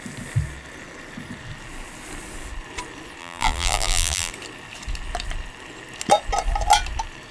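A glass mason jar and its metal screw lid being handled: a sharp clink about three and a half seconds in with a brief rush of noise after it, then two louder clinks near the end, about half a second apart.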